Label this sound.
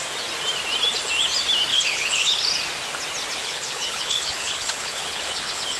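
songbird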